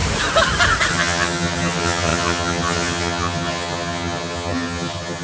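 Heavy surf churning and breaking against a rock ledge, with wind buffeting the microphone; loudest in the first couple of seconds, then easing off a little.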